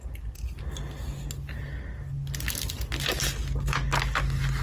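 Sticker labels being peeled from their backing sheet and stuck onto small storage containers: soft peeling and crinkling with small clicks, busier from about halfway through.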